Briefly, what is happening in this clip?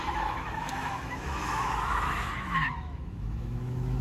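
Car tyres squealing as a car is driven hard on the pavement, with its engine revving up and down.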